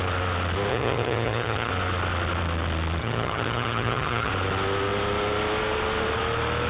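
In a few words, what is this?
motorcycle engine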